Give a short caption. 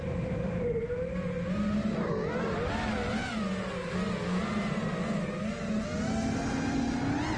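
Brushless motors and propellers of a 5-inch FPV racing quadcopter (iFlight Nazgul Evoque F5) whining through the onboard camera, pitch rising and falling with the throttle.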